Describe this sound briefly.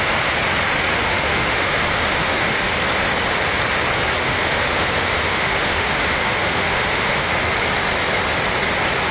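Lodore Falls, a waterfall cascading over boulders, giving a steady rush of water.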